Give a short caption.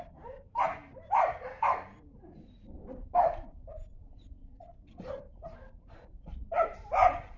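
A dog barking repeatedly, in short barks that come in quick runs with brief pauses between them.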